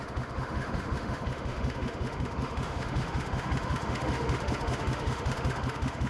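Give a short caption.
A small fishing boat's engine running steadily, heard from on board as a low hum with fast, even pulsing.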